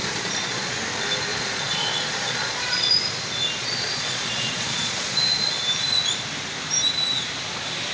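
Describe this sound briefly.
Scooters, motorcycles and cars moving slowly through floodwater on a city street: a steady wash of engine and splashing-water noise, with vehicle horns honking several times.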